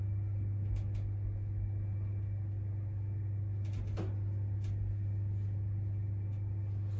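Steady low hum of an elevator car, with a few faint clicks about a second in and around four seconds in.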